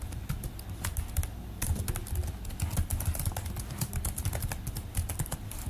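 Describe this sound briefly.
Computer keyboard typing.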